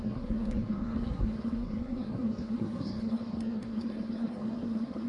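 Steady low electric hum of a bow-mounted electric trolling motor holding the boat, over a low rumble of water and wind, with faint bird chirps.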